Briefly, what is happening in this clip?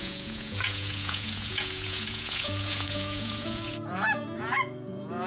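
Battered egg pieces frying in hot oil in a tiny steel kadai.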